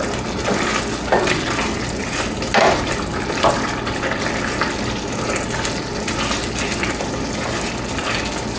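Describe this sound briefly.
Stew simmering in a stainless steel pot as it cooks down, bubbling faintly while a wooden spoon stirs it through.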